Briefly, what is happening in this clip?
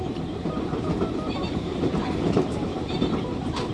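Electric train running at speed, heard from on board: a steady rumble of wheels on rail with scattered clicks and clatter over the track.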